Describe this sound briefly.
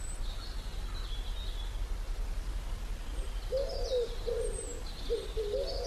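Wild birds calling over a steady low rumble.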